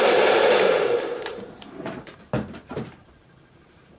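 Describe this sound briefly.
Handheld hairdryer running on nail foil adhesive to dry it.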